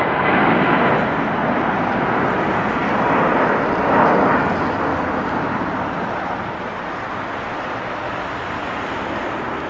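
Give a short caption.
Boeing 737-8 MAX's CFM LEAP-1B turbofan engines running at go-around climb thrust. It is a jet rumble with a high fan whine that slowly drops in pitch and fades as the airliner climbs away.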